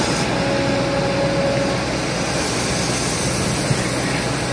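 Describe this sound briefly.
Kobelco SK140 crawler excavator's diesel engine running steadily under load while it digs and loads gravel.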